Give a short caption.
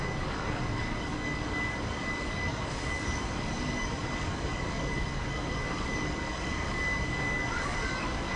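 Steady city and shopping-centre ambience, mostly a low rumble of traffic and building noise with no distinct events. A faint, constant high whine runs through it.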